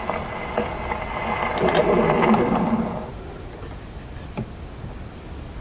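The last sound of the 78 rpm record dies away on the HMV 101 wind-up gramophone. Then the needle runs on in the groove with surface hiss and scattered clicks and crackles. The hiss stops about three seconds in, and a single click follows a little later.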